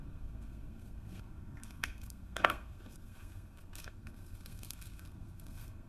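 Paper and thin tissue paper being handled, giving a few short rustles and crinkles, the loudest a little under halfway through.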